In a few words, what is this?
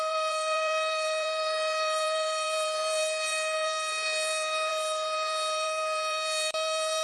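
siren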